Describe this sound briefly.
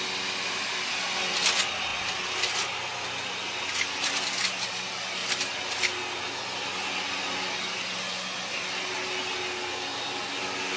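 Kenmore upright vacuum cleaner running on carpet, its motor giving a steady hum, with frequent sharp crackles and clicks as grit and debris are sucked up: the crunch of a natural vac on real dirt.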